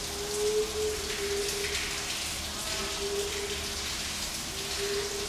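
A large green pigeon cooing: four low, drawn-out hoots, each under a second long, at uneven intervals, over a steady rain-like hiss.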